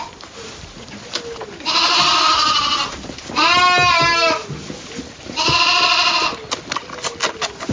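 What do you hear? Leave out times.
Zwartbles lambs bleating for their bottles at feeding time.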